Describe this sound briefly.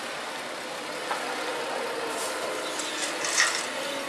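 Heavy construction vehicles' diesel engines running steadily, the pitch swelling up and back down a couple of times. There are sharp metallic clanks now and then.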